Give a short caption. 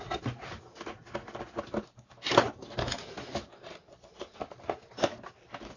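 Plastic internal parts and rubber hoses of a Siemens EQ.5 bean-to-cup coffee machine being handled and pulled free by hand: irregular clicks, knocks and rattles with rustling between them.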